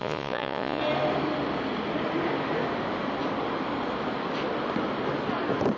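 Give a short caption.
Background chatter: many voices talking over one another.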